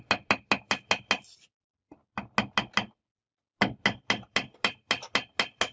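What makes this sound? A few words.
hammer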